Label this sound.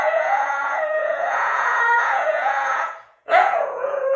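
dog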